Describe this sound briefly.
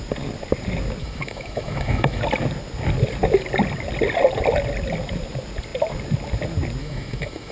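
Muffled sloshing of water around a camera held underwater, with a few sharp clicks or knocks.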